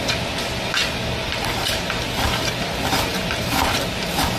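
Chef's knife tapping on a plastic cutting mat over a wooden board as it dices partly frozen beef: a few faint, irregularly spaced clicks, the sharpest about a second in.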